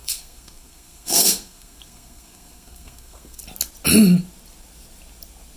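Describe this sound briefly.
A man chewing a hot chili pepper, with small wet mouth clicks.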